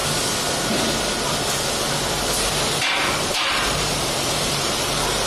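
Three sharp knocks, about a second in, at three seconds and just after, as steel beams of a boltless rivet shelf are struck to seat their rivets into the keyhole slots of the uprights, over a steady background hiss.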